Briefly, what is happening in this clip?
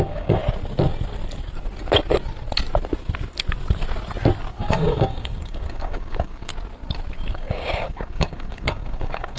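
A person eating fried fish with her fingers close to a clip-on microphone: chewing and mouth sounds with many small sharp clicks as the fish is picked apart and eaten.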